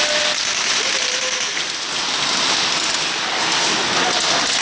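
Airsoft guns firing in rapid full-auto bursts, a fast clatter of shots, with a short burst about half a second in and another near the end.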